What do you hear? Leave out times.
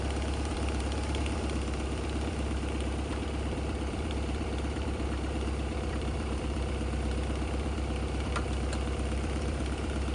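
Vauxhall Cavalier's X20XEV 2.0-litre 16-valve four-cylinder engine idling steadily, warming up so the coolant circulates through the newly fitted thermostat.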